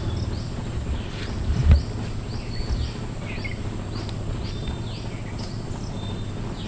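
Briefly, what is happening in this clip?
Outdoor ambience.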